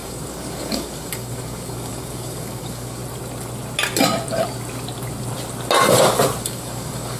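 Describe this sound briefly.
Tomato sauce sizzling faintly in a skillet on the stove over a steady low hum.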